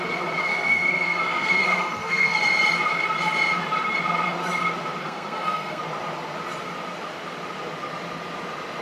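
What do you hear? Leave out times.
Empty spine cars and flatcars of a BNSF intermodal train rolling past on a curve, wheels squealing in several steady high tones over the low rumble of the wheels on the rails.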